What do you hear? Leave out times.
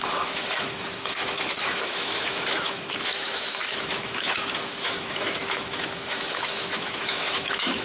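A young child eating rice straight off a plate with his mouth, face down in the food: irregular chewing and munching sounds close up.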